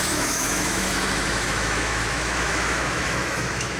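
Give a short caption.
Road traffic: motor vehicles running by, several swelling and fading as they pass, over a steady low engine hum.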